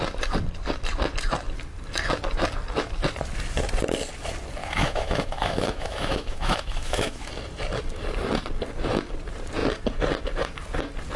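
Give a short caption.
Powdery ice coated in matcha powder being bitten and chewed: a dense, unbroken run of crisp crunches and crackles.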